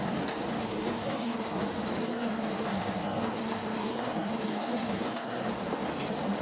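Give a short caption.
Rotary huller running: its large metal drum turns with lignite tumbling and being pounded inside, a loud, steady, dense clatter with a hiss.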